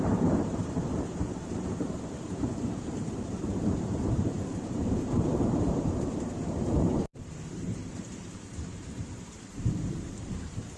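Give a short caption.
Thunder rolling and rumbling over steady rain in a strong thunderstorm.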